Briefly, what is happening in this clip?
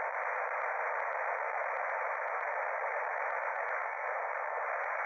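Small FPV flying wing in flight: its electric motor and propeller with rushing air, picked up by the onboard FPV camera's microphone and sent over the analog video link, so it comes through as a steady, thin, hissy drone.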